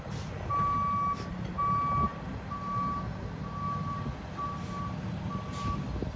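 Fire department rescue ambulance's backup alarm beeping about once a second as it reverses, six beeps with the first two loudest, over its engine running.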